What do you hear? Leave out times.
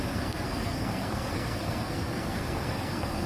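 Steady low rumbling hiss of night-time ambience picked up by a trail camera's microphone.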